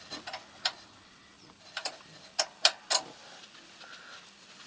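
About half a dozen light, sharp clicks and taps, irregularly spaced and bunched in the first three seconds or so, over faint room tone.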